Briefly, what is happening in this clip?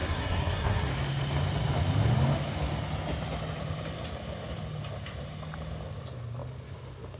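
Pickup truck engines revving hard and straining against a tow strap, the revs rising and falling again and again, with tires spinning and scrabbling on dry dirt.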